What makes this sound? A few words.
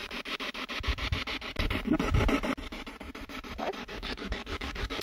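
spirit box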